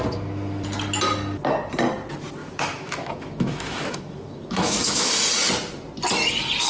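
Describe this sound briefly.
Kitchen clatter: dishes and utensils clinking and knocking on the counter.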